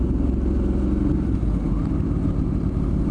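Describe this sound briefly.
Suzuki V-Strom 650's V-twin engine running under way on the road, steady and loud, its pitch slowly rising and falling with the throttle, over a heavy low rumble.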